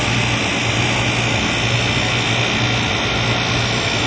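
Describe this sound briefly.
Steady low mechanical hum of a running machine over a constant background noise, wavering slightly in strength.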